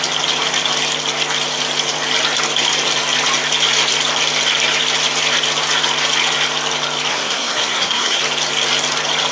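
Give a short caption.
Steady hiss like running water over a faint low hum.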